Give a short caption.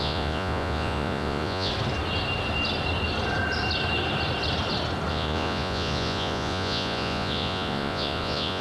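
A tram's electric traction motors whining up in pitch as it pulls away, over a low steady rumble, with small birds chirping throughout.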